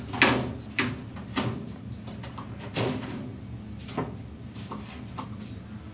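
Handling noises at a glass terrarium as a Colombian boa is lifted out through the top: several sharp knocks and scrapes, the loudest about half a second in, over a low steady hum.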